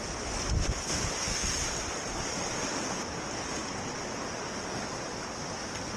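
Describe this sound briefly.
Rushing whitewater heard from a kayak in river rapids, a steady roar of churning water.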